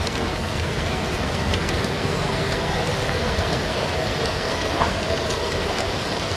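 Piko BR 64 garden-railway model locomotive running along outdoor track hauling a train of passenger coaches under load: a steady rolling rattle of wheels on rail with a faint steady motor whine, and a single click about five seconds in.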